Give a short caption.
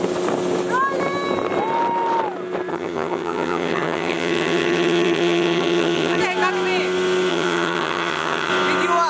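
A speedboat's 30 hp outboard motor running at high speed.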